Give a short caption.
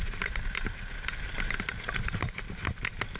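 Mountain bike riding downhill over a rocky gravel trail: tyres crunching on loose stones, with frequent irregular rattles and knocks from the bike over the rough ground, over a low rumble of wind on the camera microphone.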